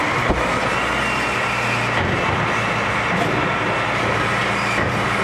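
Refuse collection lorry running close by, loud and steady, with a steady high whine over the engine and a single knock about half a second in.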